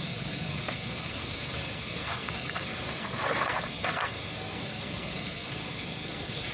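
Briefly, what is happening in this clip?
Insects chirping in a steady, rapid, high-pitched pulse.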